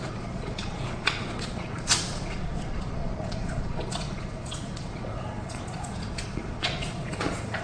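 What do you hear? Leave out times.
A person biting and chewing fried chicken close to the microphone, with irregular sharp clicks and crunches.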